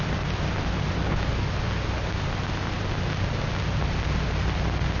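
Steady hiss and low hum of an old film soundtrack between narration lines, with one faint click a little over a second in.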